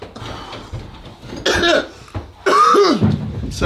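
A person coughing hard twice: a short cough about one and a half seconds in, then a longer, louder one about a second later.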